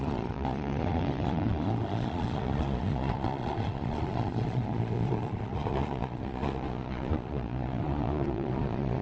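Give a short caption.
Streetcar running through a tram-track junction, its wheels clicking over the rail joints, with a low motor hum and cars passing on the road.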